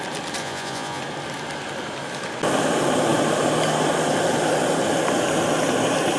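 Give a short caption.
Backpacking canister stove's burner hissing steadily under a pot of water.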